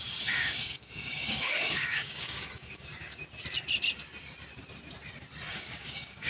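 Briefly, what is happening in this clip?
Crows cawing a few times against faint outdoor background.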